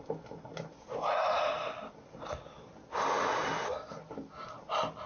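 Two long, noisy slurps as a man sucks cooked clam meat and its broth into his mouth from chopsticks, after a few faint clicks of the chopsticks against the shell and bowl.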